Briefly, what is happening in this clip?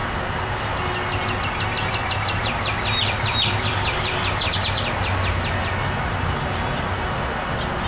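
Steady outdoor traffic noise with a low engine hum.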